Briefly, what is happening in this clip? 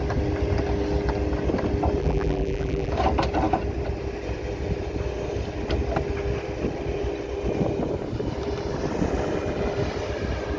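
Diesel engine and hydraulics of a Takeuchi TB290 amphibious excavator running steadily under load as it digs and tracks through wet turf, a low rumble with a steady hum.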